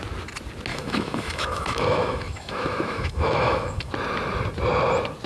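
Heavy breathing of a person climbing a snowy slope, with a breath about every second and a half from about two seconds in. A couple of sharp clicks come before it.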